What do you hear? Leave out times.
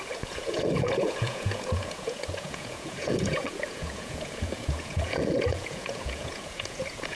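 Underwater sound through a submerged camera.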